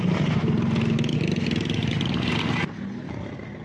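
A small motorbike-type engine running steadily close by, a rapid putter over a low drone. It cuts off abruptly about three seconds in.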